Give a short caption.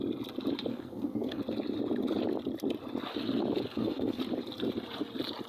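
Water splashing and lapping against a small fishing boat, a steady rush broken by many small irregular splashes.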